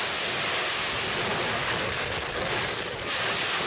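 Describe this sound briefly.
Wind buffeting the microphone over the wash of surf on a beach, a loud, steady rush of noise.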